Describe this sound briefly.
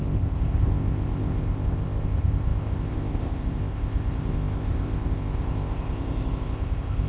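Royal Enfield Himalayan's single-cylinder engine running through a GPR aftermarket exhaust, heard from the bike while riding at a steady pace with a steady low exhaust note.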